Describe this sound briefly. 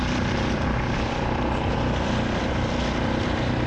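A skiff's outboard motor running under way, with the water and wind noise of the moving boat.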